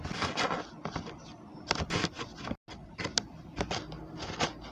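Handling noise from a hair clipper's plastic attachments and its paper instruction sheet: irregular sharp clicks and taps with short bursts of rustling.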